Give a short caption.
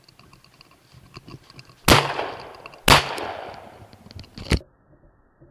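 Three shotgun shots fired at flushed woodcock in woodland.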